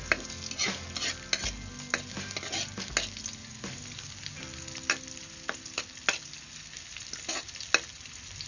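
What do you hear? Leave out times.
Metal spatula clicking and scraping against an aluminium wok as garlic and onions sauté in oil.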